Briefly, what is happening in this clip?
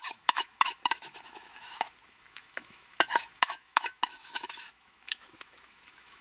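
A spoon scraping and clinking against a metal camping cup and pot, scooping up the last of a helping of curry.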